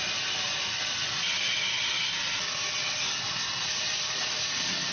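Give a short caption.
Band saw running, its blade cutting through a wooden handle blank.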